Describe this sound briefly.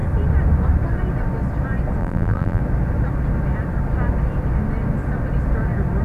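Steady road and engine noise heard from inside a car cruising at highway speed: an even low rumble of tyres and drivetrain.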